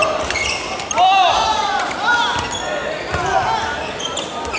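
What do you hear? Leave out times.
Badminton play in a large sports hall: sharp, irregular clicks of rackets striking shuttlecocks across several courts, under steady background chatter of voices.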